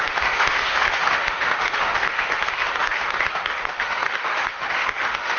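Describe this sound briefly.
An audience applauding: a long, steady round of many hands clapping.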